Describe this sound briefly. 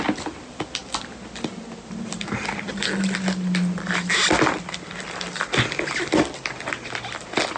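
Paper and tape packaging crumpled and torn by hand while a parcel is unwrapped: irregular rustles and crinkles.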